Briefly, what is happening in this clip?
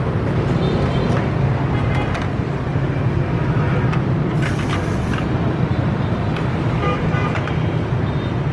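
Steady hum of street traffic, motorbikes and cars passing, with scattered light clinks and knocks of dishes and utensils at a food stall.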